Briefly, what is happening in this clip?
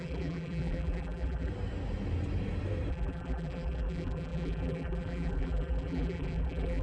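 Loaded coal train's cars rolling steadily past on the track: a continuous rumble of steel wheels on rail, heaviest in the low end.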